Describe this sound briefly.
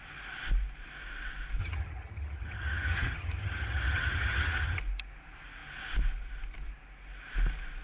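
Mountain bike descending a rough dirt singletrack, heard from a helmet-mounted camera: wind rumbling on the microphone, sharp knocks as the bike hits bumps, and a high buzz that comes and goes in waves.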